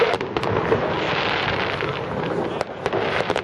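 Fireworks going off: a dense crackling of bursting stars with sharp bangs scattered through it, several close together about two and a half seconds in.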